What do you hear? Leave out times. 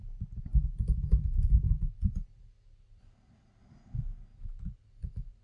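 Computer keyboard and mouse clicks.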